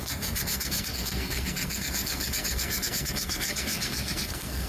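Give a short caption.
Black marker scribbling on sketchbook paper in quick back-and-forth colouring strokes. It is faint and comes in spells with short pauses.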